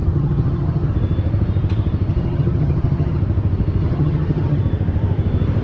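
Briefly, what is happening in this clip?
Yamaha XSR 155's single-cylinder four-stroke engine running through an aftermarket replica Akrapovic exhaust at steady revs, its note holding one pitch without revving up or down.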